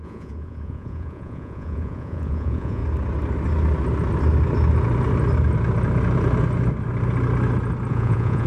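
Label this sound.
truck engine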